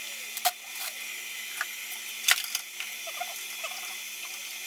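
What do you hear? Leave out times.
Metal parts being handled at a bench vise: scattered light clicks and taps of metal on metal over a steady hiss.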